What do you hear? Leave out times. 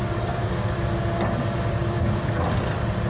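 Komatsu PC160LC excavator's diesel engine running steadily while it loads soil into a dump truck. A hum swells and fades several times, and a few sharp knocks come through.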